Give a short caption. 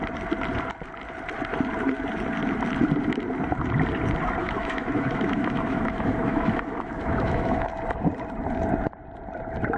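Muffled underwater noise picked up by a camera held under the sea surface: a steady hum over swishing water.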